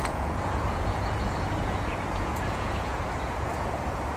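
Steady outdoor background noise at a riverbank, with a few faint light clicks, one just after the start and one about two and a half seconds in.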